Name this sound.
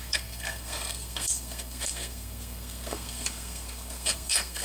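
computer fan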